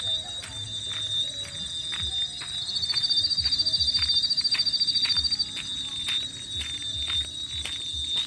Koforidua, Ghana - Suburban Ghana, Pantoase, 2022. *Binaural
Night-time variations of bioacoustics in suburban Ghana.
Recording format: Binaural.
Date: 06.03.2022.
Time: Between 8 and 9pm.
The Soundscape and site to be analysed to identify specific species. The sound will go into the archives to keep memory of the place as the area keeps expanding rapidly with new building constructions and human activity.
Field recording gear: Soundman OKM II into ZOOM F4.